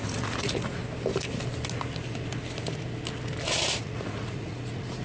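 A few light clicks of a bag's metal chain strap being handled, then a brief rustle a little under four seconds in as the bag is turned over.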